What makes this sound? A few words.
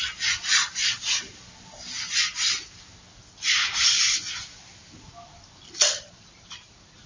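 scrub brush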